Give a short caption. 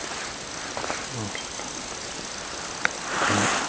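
Intermittent rustling and handling noises from an angler's clothing and ice-fishing tackle as a fish is unhooked and the short ice rod is set back over the hole.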